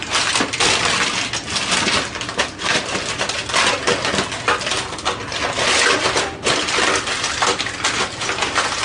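Aluminium foil crinkling and rustling with dense crackles as the foil cover is pulled back off a foil roasting tray.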